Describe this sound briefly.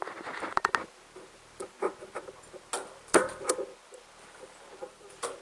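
Punch-down tool snapping as the cable's wires are pressed into the slots of a keystone jack: a dozen or so sharp clicks at uneven intervals, some in quick clusters, with brief rustling of the wires and jack being handled.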